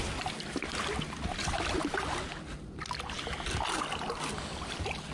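Water splashing and sloshing at the side of a kayak as a hooked channel catfish is brought in, with scattered light knocks and clicks on the hull and one sharp click about two and a half seconds in.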